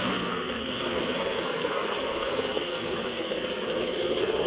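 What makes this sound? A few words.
diesel engine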